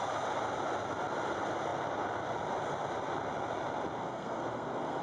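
Boeing 757's twin jet engines running at high power on the runway: a loud, steady rush of engine noise.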